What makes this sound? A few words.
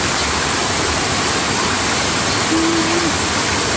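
stream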